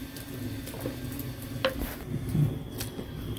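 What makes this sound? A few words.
clicks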